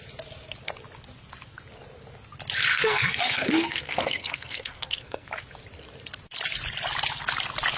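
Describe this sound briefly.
Water poured and splashing over a raw animal heart as hands rinse and squeeze it, with wet handling sounds.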